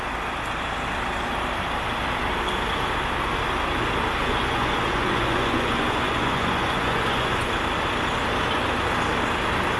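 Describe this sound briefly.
DAF CF85's PACCAR 460 bhp turbo diesel, a straight-six, idling steadily, with a low hum under an even mechanical noise.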